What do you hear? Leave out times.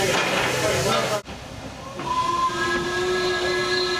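Steam hissing from the locomotive over crowd chatter.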